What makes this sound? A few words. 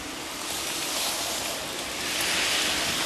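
wind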